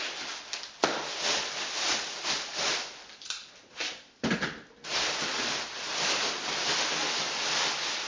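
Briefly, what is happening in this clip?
Bubble wrap and packing tape being pulled and crumpled off a wooden subwoofer box: continuous loud crinkling and rustling of plastic, with a few knocks as the box is handled.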